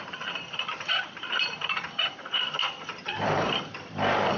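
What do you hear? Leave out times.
Hand-cranked tipping gear of a 1959 Welger ZK 80 F rack-and-pinion tipper trailer being wound to lift the bed: the crank and gearing clicking and clinking in quick, uneven ticks.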